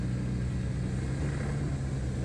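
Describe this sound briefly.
Snowmobile engine running steadily under way.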